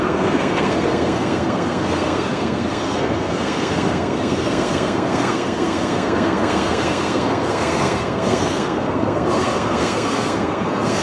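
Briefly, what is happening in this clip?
Long train of tank cars rolling past close by: a steady loud rumble of steel wheels on rail.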